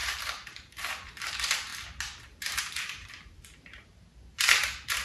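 Rubik's Cube being twisted, its plastic layers clicking and rasping in a series of short turns about once a second, with a brief pause near the end.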